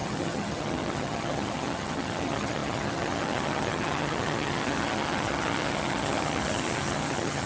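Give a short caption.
Sea surf breaking and washing over a boulder shoreline: a steady rush of water noise.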